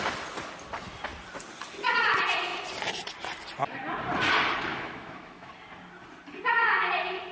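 A sheet of ice sliding off the riding arena's roof, heard from inside as a sudden rushing crash that fades over about two seconds. It spooks a horse, and people cry out a couple of times afterwards amid scuffling thuds.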